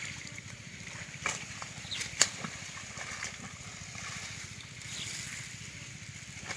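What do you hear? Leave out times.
Pond water sloshing gently against a net enclosure.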